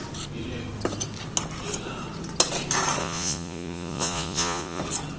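A metal spoon stirring oil- and spice-coated pieces of boiled amla (Indian gooseberry) in a stainless steel bowl: irregular clinks and scrapes of the spoon against the bowl.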